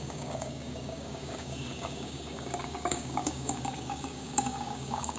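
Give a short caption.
Strawberry milkshake being poured into a tall glass: faint liquid splashing and gurgling with small pops and clicks, the pitch of the filling sound climbing a little as the glass fills, over a low steady hum.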